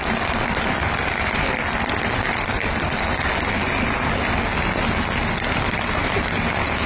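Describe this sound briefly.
Rain falling on a lake's surface: a steady, even patter of many small drops.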